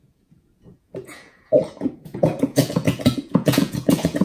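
A squeeze bottle of clear Elmer's glue held upside down and squeezed over a glass bowl, sputtering in quick, irregular buzzy spurts as air is forced out with the glue. It starts after nearly two seconds of quiet.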